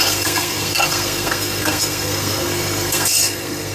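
A metal spoon scraping and clinking against a small steel pan as a fried onion and cumin tadka is scraped into a large steel pot of nihari. There is a short louder rush of hissing noise about three seconds in.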